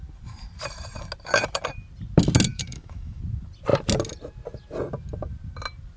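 Metal parts of a meat grinder clinking, scraping and knocking as the grinder head is taken apart: the perforated cutting plate and cross-shaped knife are pulled off the auger. The knocks are irregular, with the loudest about two and a half seconds in.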